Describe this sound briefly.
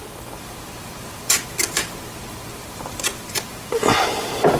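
Blue painter's tape being handled: a few light clicks.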